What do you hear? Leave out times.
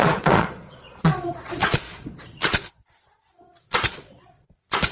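Sharp snapping shots of a pneumatic brad nailer driving nails into pine boards, mixed with wooden knocks as the boards and posts are set down and handled on a wooden workbench. The sounds come in short clusters separated by gaps of silence.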